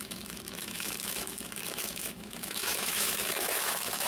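Clear plastic packaging bag crinkling as it is handled and pulled open by hand. The crinkling is soft at first and gets louder and denser a little under three seconds in.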